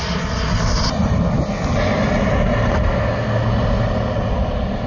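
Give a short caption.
KingTech K-210 G4+ model jet turbine whining at low throttle as the RC jet rolls along the runway, a high, steady whine that sinks slightly in pitch.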